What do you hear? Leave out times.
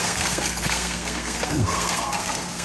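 Hands unwrapping packing paper and plastic wrap, with steady rustling and crinkling.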